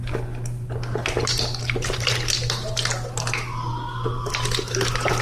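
Plastic bottles and their screw-on tornado-tube connector being handled: scattered light clicks and taps over a faint low steady hum.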